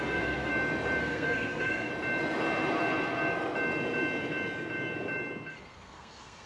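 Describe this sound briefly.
Commuter train horn.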